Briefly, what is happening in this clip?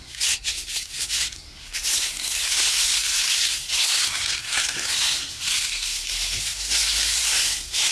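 Crinkling of a Pop Rocks candy packet handled and rubbed between the fingers close to the microphone, in irregular crackly swells with small clicks.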